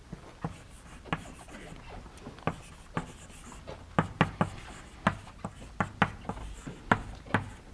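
Chalk writing on a blackboard: an irregular string of sharp taps and short strokes, sparse at first and coming thick and fast over the second half.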